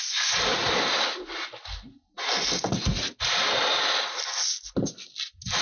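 Orange kinetic sand being squeezed and crumbled between hands, a grainy crunching rustle that comes in four or five surges of about a second each, with short gaps between them.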